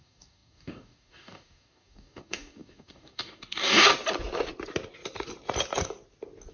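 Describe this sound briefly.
Hand pressing into glossy slime, making crackling, sticky squishes.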